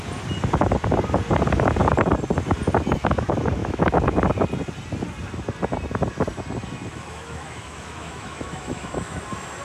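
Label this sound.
wind noise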